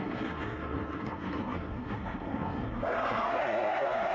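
Armoured military vehicle's engine rumbling as it drives. About three seconds in, a louder rushing jet aircraft engine noise cuts in suddenly.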